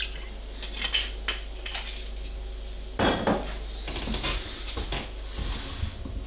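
Light clinks of an olive oil bottle against a saucepan, then one sharp knock about two and a half seconds in, followed by a smaller one, as the bottle is set down, and a few light ticks after.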